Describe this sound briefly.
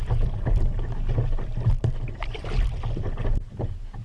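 Kayak paddling.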